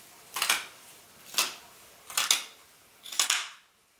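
Fabric scissors snipping through sequined dress fabric, four cuts about a second apart.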